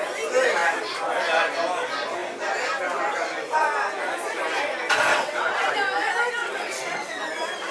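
Indistinct background chatter: several people talking at once, no words clear.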